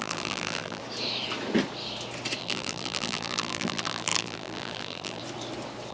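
Fillet knife cutting a large Pacific halibut along its rib bones: a run of small clicks and scrapes as the blade works over and around the bones, with one louder knock about a second in.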